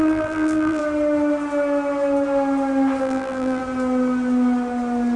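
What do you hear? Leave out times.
HELIN VS6 vertical high-tone siren, a motor-driven 11-port rotor siren built around the 1930s, sounding a fire brigade alarm.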